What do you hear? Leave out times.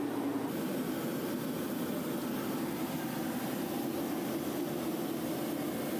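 Steady cabin drone of a twin turboprop's engines and propellers heard from the cockpit, with a strong even hum.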